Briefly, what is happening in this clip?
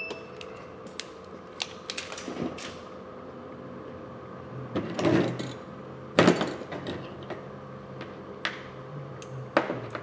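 Irregular clicks and taps of a cracked iPhone 11 being handled and turned over on a workbench.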